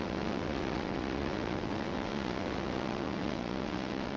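Steady engine-room machinery noise aboard a ship: an even roar with a low hum underneath, with no separate knocks or clanks standing out.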